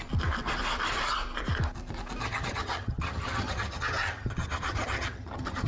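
Small kitchen knife dicing guanciale (cured pork cheek) on a wooden cutting board: scratchy cuts through the fat with the blade knocking on the board at irregular intervals.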